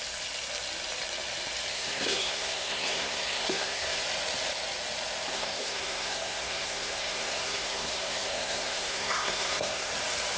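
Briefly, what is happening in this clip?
Diced onions and jalapeños hitting melted butter in a hot stainless steel pan, setting off a loud, steady sizzle.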